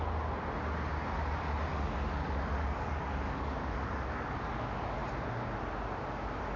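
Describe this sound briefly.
Street traffic.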